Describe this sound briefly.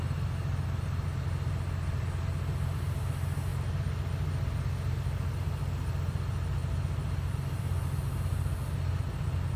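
A parked delivery box truck's engine idling.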